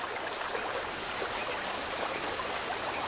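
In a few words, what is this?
rain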